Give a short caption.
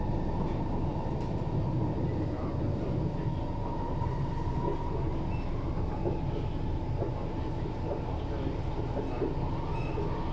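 Cabin noise of an SMRT C151 metro train running: a steady rumble with a high steady whine.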